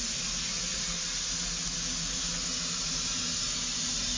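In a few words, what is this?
steam locomotive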